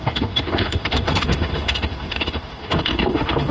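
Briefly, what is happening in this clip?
An irregular run of sharp clicks, knocks and light metallic rattling.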